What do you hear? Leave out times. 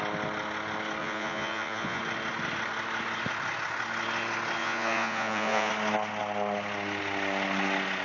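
Air Tractor 502 crop-duster's turboprop engine and propeller droning through low spray passes.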